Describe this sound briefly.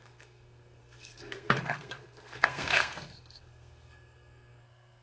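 Hands handling and pulling apart a motorcycle instrument-cluster wiring harness.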